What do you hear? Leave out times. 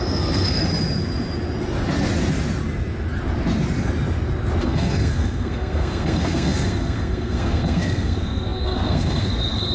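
Doublestack intermodal freight cars rolling past close by: a loud, steady rumble of steel wheels on rail with rhythmic clacking.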